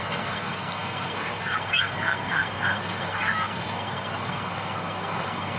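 A bird giving a quick series of about six short calls about one and a half seconds in, over a steady background hiss.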